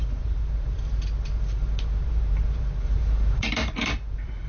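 Small kitchen knife cutting into a sweet persimmon, with a few light crisp clicks. About three and a half seconds in come three sharper clacks as the knife meets the ceramic dish and is set down on it. Under it all runs a steady low hum.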